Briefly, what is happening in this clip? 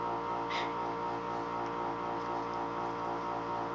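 Steady hum made of several held tones.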